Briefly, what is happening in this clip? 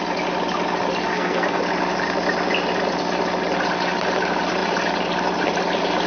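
Aquarium filter running: a steady splashing trickle of its outflow water, which is broken up by objects placed in the stream, over a low steady hum.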